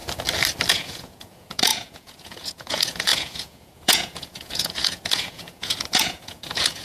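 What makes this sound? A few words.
clicks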